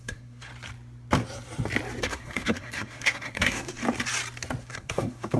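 Hands rummaging in a cardboard box: paper and card rustling and crinkling, with many small taps and knocks, starting about a second in.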